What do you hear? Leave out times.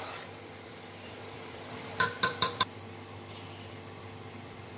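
A metal spoon knocks and scrapes against an aluminium cooking pot in quick clusters of three or four taps, repeated several times, while rice is stirred in boiling water. Underneath runs a steady hum and hiss.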